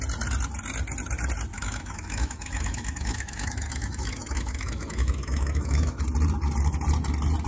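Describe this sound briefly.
Low, steady rumble of a race boat's engines running at idle speed in a canal.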